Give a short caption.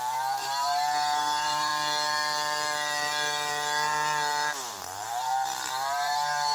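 Stihl 070 two-stroke chainsaw ripping a waru log lengthwise at high revs.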